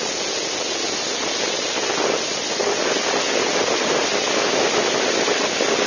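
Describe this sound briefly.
Steady wind rush over the microphone of a camera on a motorcycle riding at road speed, a loud even hiss with the motorcycle's running buried in it.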